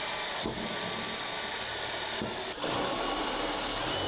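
Cordless drill with a step drill bit running steadily as it cuts a window-crank hole through a door panel; the motor's whine steps down to a lower pitch about three and a half seconds in.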